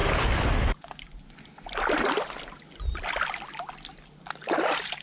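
A steady hiss that cuts off abruptly about half a second in, then slow wading footsteps splashing through shallow water over reef rock, about one step every second and a half.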